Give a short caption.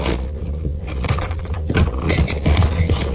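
Hands handling a black plastic headlight housing and its wiring connectors: irregular light clicks, scrapes and rustles of plastic and wire, over a steady low hum.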